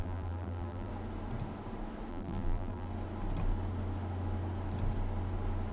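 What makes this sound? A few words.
mouse click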